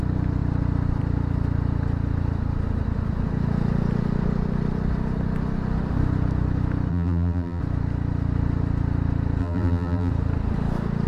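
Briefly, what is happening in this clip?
Voge 300 Rally motorcycle's single-cylinder engine running while riding, its pitch repeatedly climbing and dropping with throttle and gear changes.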